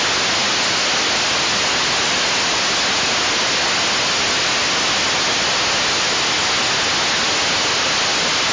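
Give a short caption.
A 75-tonne-class kerosene and liquid-oxygen rocket engine firing steadily on a test stand, mid-way through a full-duration hot-fire: a loud, even rushing hiss strongest in the upper range, with no change in level.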